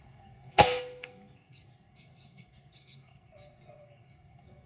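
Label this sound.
rifle shot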